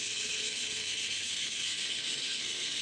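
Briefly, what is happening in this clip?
Model train running on layout track.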